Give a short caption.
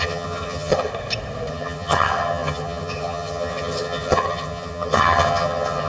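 Tennis ball struck back and forth by racquets in a baseline rally.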